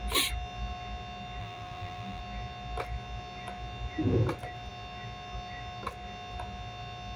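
Steady electrical hum and whine from the recording setup, with a few clicks: a sharp one about half a second in and fainter ones later. A short low sound comes just before the middle.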